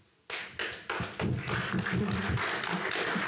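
Audience applauding: after a brief lull, scattered claps start about half a second in and quickly thicken into steady applause.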